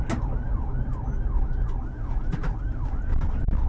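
Police car siren in fast yelp mode, sweeping up and down about three times a second, over steady engine and road rumble from the pursuing patrol car. A single sharp click sounds about a third of a second in.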